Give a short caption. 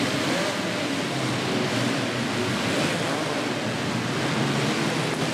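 Several demolition-derby compact cars' engines running and revving together in a loud, continuous din, with many engine notes rising and falling over one another.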